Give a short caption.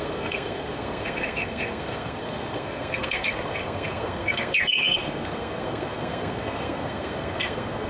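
Birds calling in scattered short bursts of quick chirps over a steady background hiss.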